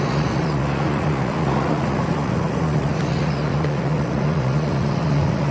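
Steady low mechanical hum of running factory machinery, with an even noise over it and no distinct strokes.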